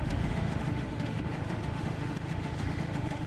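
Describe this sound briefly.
A lobster boat's engine idling steadily.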